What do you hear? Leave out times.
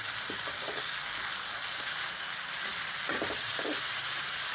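Whole selayang (scad) fish frying in chilli paste in a wok, a steady sizzle. The spatula knocks and scrapes sharply against the wok a few times.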